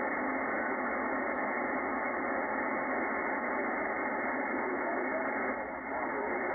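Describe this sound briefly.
Single-sideband receiver audio from a FlexRadio software-defined radio on the 20-metre band: a steady hiss of band noise held inside the narrow voice filter.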